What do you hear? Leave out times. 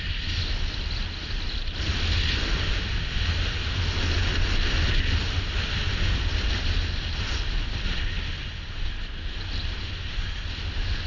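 Wind rushing over a GoPro's microphone during a downhill ski run, with a low rumble, and skis hissing and scraping over packed snow. The rushing swells and eases a little.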